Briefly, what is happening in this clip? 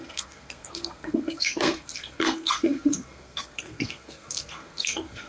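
Close-up chewing of a person eating boiled egg, rice and boiled spiny gourd by hand, an irregular run of many short mouth clicks and smacks.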